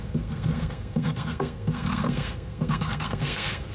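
Tombow MONO HB graphite pencil writing a short word on a paper worksheet: a faint run of short scratching strokes.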